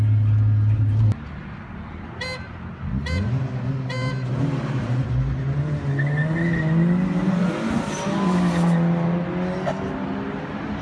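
Inside the cabin of a boosted Honda Civic Ferio, its engine drones steadily at cruise, then cuts off abruptly. Three short car-horn toots follow, then a car engine accelerating hard with a rising pitch, which eases off briefly and pulls again.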